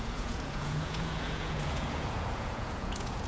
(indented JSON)
{
  "title": "Thérèse Schwartzeplein, Amsterdam, Nederland - Thérèse Schwartzeplein",
  "date": "2013-11-01 22:00:00",
  "description": "Het Therese Schwarzplein heeft heel bijzondere akoestische eigenschappen. Geluiden vanuit de directe omgeving worden geblockt door de gevels die het plein bijna helemaal omsluiten. Het plein is daardoor in feite een gigantisch oor dat luistert naar de verre geluiden van de stad. We horen in deze opname geruis van de ring, kerkklokken, politiesirenes etc.",
  "latitude": "52.35",
  "longitude": "4.90",
  "altitude": "3",
  "timezone": "Europe/Amsterdam"
}